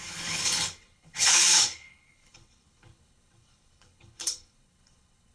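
Cordless drill driving a 1-inch bolt with a spring washer and flat washer straight into a bed frame, in bursts: a run of about a second, then a louder, higher whine around one and a half seconds in, and one brief burst near the end, with small clicks of handling in between. The bolt goes all the way in smoothly.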